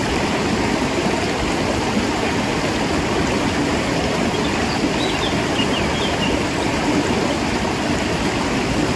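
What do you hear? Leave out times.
River water flowing, a steady rush of moving water.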